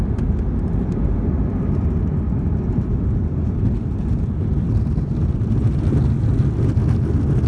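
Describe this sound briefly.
Cabin noise of an Airbus A319-132 with IAE V2500 engines on its landing roll.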